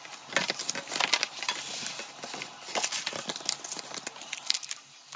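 A folded printed card insert rustling and crinkling as it is handled and lifted out of a metal tin, in a run of irregular crackles with a short lull near the end.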